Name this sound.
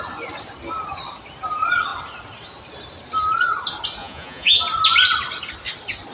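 birds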